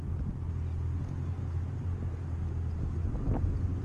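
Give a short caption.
Steady low rumble throughout.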